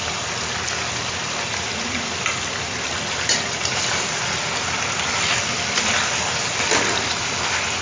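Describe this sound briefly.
Chicken pieces and potatoes sizzling steadily in hot oil in a kadai, with about five sharp knocks as a spatula strikes the pan while the pieces are turned.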